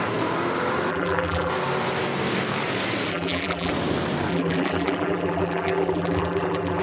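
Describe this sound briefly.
A pack of hobby stock race cars running flat out on a dirt oval, many engines overlapping and rising and falling in pitch as they accelerate and lift through the turns.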